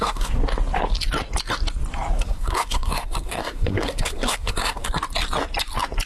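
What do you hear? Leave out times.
Close-miked eating sounds: continuous wet chewing, biting and crunching of spicy chicken feet in chili sauce, a fast, irregular run of sticky clicks and smacks.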